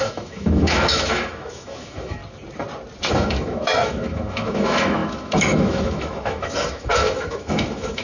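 Irregular knocks, scrapes and clatter from hands working on the metal casing and pipework of an old floor-standing heating unit as it is being taken out, with a sharp knock about three and a half seconds in.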